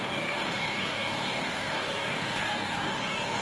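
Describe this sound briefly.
Engine of a 1980s Hero Majestic moped, a small two-stroke, idling steadily without a break.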